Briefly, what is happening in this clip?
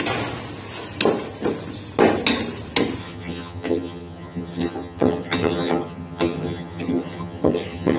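A spatula stirring and scraping diced tomatoes and masala in an aluminium pressure cooker, knocking irregularly against the metal pot.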